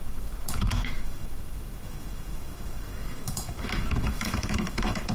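Clicks of a computer keyboard and mouse: a short cluster of clicks about half a second in, then a quick run of clicks over the last two seconds.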